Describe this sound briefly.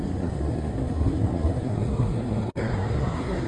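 Surf from a rough sea breaking on the beach: a steady wash of waves, with wind rumbling on the microphone.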